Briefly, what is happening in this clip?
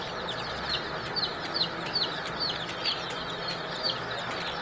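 A large flock of baby chicks peeping continuously, a dense chorus of short, high, falling cheeps overlapping one another.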